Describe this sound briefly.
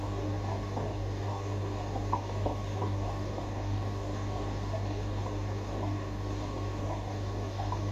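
Aquarium running sounds: a steady low hum under a light, irregular crackle of small water pops and ticks, like bubbling water.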